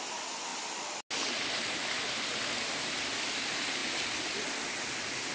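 Steady rush of a waterfall pouring onto rocks, with a split-second dropout about a second in, after which the rushing water carries on a little louder.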